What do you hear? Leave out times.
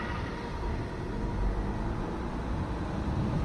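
Volkswagen Amarok pickup driving on a dirt off-road course, its engine running with a steady rumble from the vehicle.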